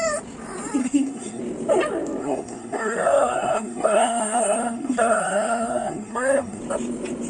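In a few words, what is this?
dog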